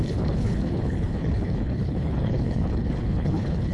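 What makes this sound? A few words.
vehicle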